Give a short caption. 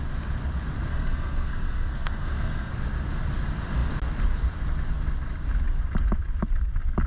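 Wind buffeting the microphone of a bike-mounted camera over the rolling and rattling of a mountain bike's tyres on a dirt and leaf-covered trail, a continuous rumbling noise.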